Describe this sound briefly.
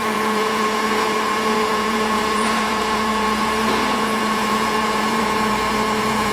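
Automatic socket welding machine on an LPG cylinder production line.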